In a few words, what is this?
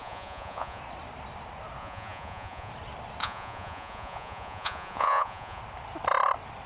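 turkey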